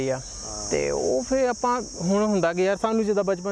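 Steady high-pitched drone of chirring insects, carried under men's voices talking.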